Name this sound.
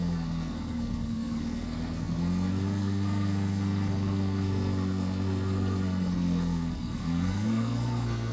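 car engine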